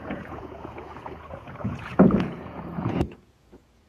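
Canoe paddles dipping and pulling through lake water, with irregular splashes and knocks, the loudest a little after two seconds in. The sound cuts off suddenly near the end.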